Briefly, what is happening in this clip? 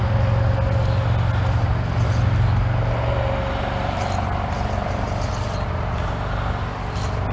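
Low, steady rumble of a distant vehicle that slowly fades.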